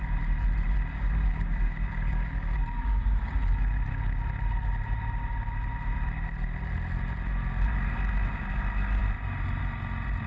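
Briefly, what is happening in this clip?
Motorcycle engine running steadily at road speed, heard from the riding bike itself, under a continuous low rumble of wind on the microphone.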